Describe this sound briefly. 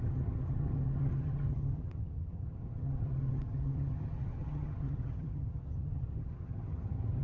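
Abarth 500's turbocharged four-cylinder engine running hard, heard inside the cabin, its pitch rising and falling as the car is driven through bends, with road noise underneath.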